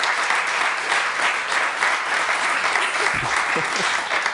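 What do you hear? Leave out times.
A roomful of wedding guests applauding.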